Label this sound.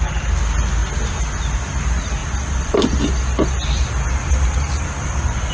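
pot lid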